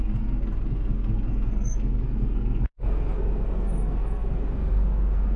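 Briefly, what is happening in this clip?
New Holland tractor's diesel engine running steadily, heard from inside the cab.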